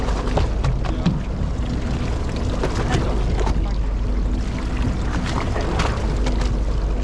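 Steady low rumble of a fishing boat's engine, with wind on the microphone and scattered small clicks and knocks.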